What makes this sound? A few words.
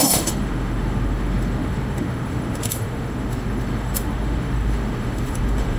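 metal tools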